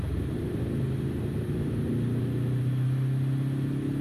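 Motorcycle engine running at a steady cruise, its hum settling onto an even pitch about halfway through, over a low rumble of wind and road.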